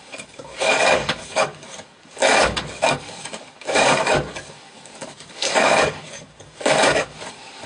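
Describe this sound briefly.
A Chris Reeve Sebenza 21 knife, with an S35VN blade on its factory 40° V edge, slicing through a thick 20 mm rope held against a wooden block.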